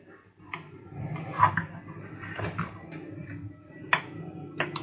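Scattered sharp clicks and small taps as a laptop charger's plug housing and a soldering iron are handled during wire soldering, over a faint low hum.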